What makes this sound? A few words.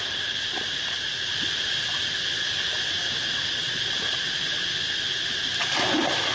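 water splashing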